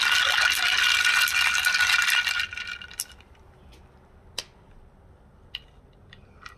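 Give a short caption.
A stir stick rattling rapidly against the inside of a glass mason jar of juice.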